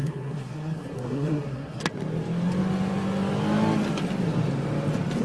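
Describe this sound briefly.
Car engine heard from inside the cabin, its pitch rising and falling again and again as the car accelerates and slows between cones on an autocross course.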